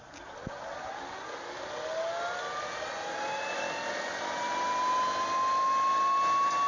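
GTP 70 gas turbine engine starting: a click as it begins, then a whine that rises steadily in pitch as the turbine spools up, with a rushing noise growing louder.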